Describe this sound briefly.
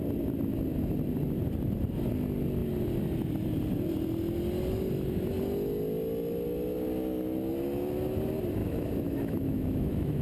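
Aprilia Tuono V4R's V4 engine heard from onboard while riding, its revs climbing and dropping again and again over a steady rush of wind and road noise.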